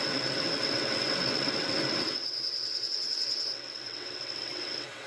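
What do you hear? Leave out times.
Metal lathe running and turning a metal workpiece: a steady motor whine over the running and cutting noise.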